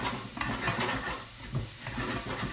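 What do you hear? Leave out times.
Chow mein noodles stir-frying in a wok, sizzling as they are tossed and stirred, with sharp knocks and clacks of a utensil against the pan.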